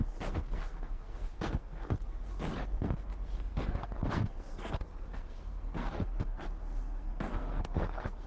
sonopoetic path, Maribor, Slovenia - walking poem
deep snow, walk, steps, small stream, distant voices, crows